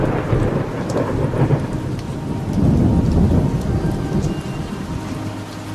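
Steady heavy rain with rolling thunder; the thunder rumble swells loudest about two and a half seconds in.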